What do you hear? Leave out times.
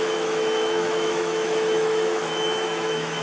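Hoover WindTunnel 2 Pet Rewind bagless upright vacuum cleaner switched on.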